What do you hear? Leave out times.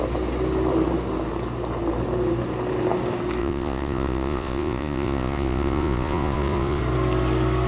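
Caterpillar 908 compact wheel loader's diesel engine running steadily as the machine works.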